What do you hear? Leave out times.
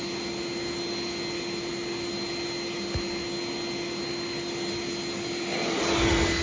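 Steady drone of a running electric motor with a constant high whine.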